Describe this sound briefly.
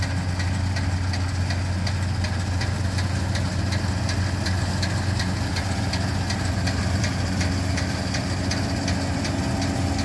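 New Holland TR86 combine running steadily at work harvesting soybeans: a constant, loud low drone of the engine and threshing machinery.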